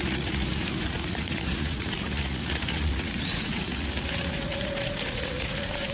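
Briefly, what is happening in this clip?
Steady rain falling and pattering on a puddle, with a soft indigenous flute over it.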